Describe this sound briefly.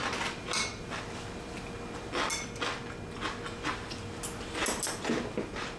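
Chopsticks clicking and scraping against a ceramic bowl as food is picked up, in scattered short sharp clicks.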